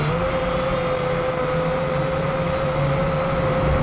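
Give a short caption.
Syma X5HC quadcopter's four brushed motors and propellers whining in flight, close to the onboard camera's microphone. The pitch falls and climbs back several times as the throttle changes.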